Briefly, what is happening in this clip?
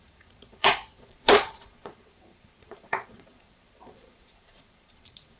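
Sharp plastic-and-metal clicks of a 3-volt battery holder and its 9-volt-style snap connector being handled and fitted together.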